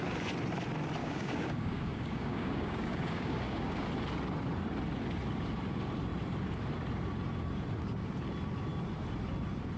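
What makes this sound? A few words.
tiltrotor aircraft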